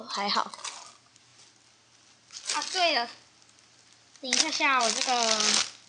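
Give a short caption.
Cellophane wrapping crinkling in short rustles as plastic-bagged squishy toys are handled, between several stretches of a young girl's voice.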